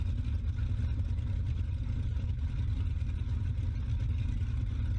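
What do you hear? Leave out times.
Motorboat under way, its engine giving a constant low rumble under the rush of the churning wake behind the stern; the engine is, in the owner's words, running like a top.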